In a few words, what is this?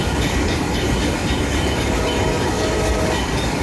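train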